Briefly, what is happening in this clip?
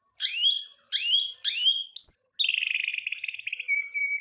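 Male white-rumped shama (murai batu) singing loudly: a varied run of sharp, rising whistled notes with short pauses between them.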